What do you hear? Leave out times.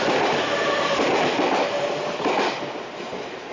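Odakyu 30000 series EXE Romancecar electric train pulling out and accelerating past.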